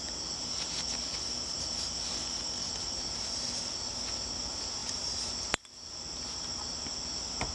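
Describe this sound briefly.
Steady high-pitched chorus of insects running without a break.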